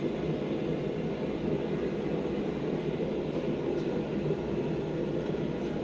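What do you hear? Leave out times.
Steady, loud roar of a blacksmith's forge heating the steel.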